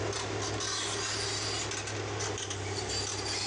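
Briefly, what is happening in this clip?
Demolition excavators working on a concrete building: a steady low diesel drone with scattered crunching and clattering of broken concrete.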